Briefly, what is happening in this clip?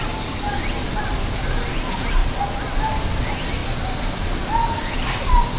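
Outdoor ambience: a steady low rumble with faint, short bird chirps scattered through it.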